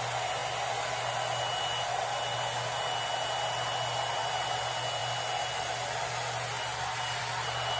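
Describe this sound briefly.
Hot air brush (round-brush hair dryer) blowing steadily as it is drawn through a section of damp hair, with a thin high whine that comes and goes.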